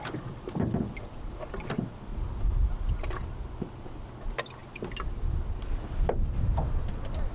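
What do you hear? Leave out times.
Scattered knocks and clicks of a minnow bucket and fishing gear being handled in a metal jon boat.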